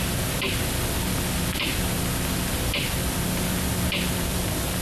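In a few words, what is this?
clock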